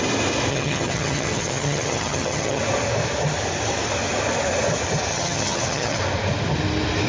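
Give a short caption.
PKP Intercity Stadler FLIRT (ED160) electric multiple unit rolling past: a steady rumble of wheels on rail, with repeated clacks as the wheels cross rail joints.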